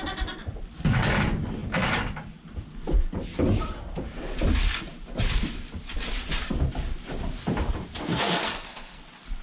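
A goat gives a quavering bleat at the start. Then a plastic rake makes several scraping, rustling strokes through straw bedding.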